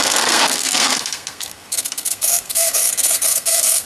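Home-built R2-D2 dome turning on its ring: about a second of rubbing noise, then a fast run of mechanical clicks like a ratchet. A thin steady tone joins about halfway through.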